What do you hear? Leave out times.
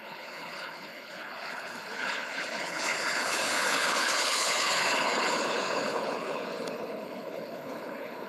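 Radio-controlled model jet making a low pass.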